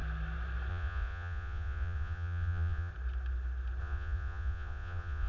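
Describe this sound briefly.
Car being driven, heard from inside the cabin: a steady low engine and road rumble.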